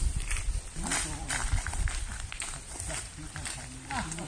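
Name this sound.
footsteps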